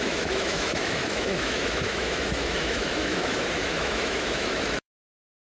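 River water running over a stony bed, a steady rush with small gurgles and a few light knocks. The sound cuts out completely for about a second near the end.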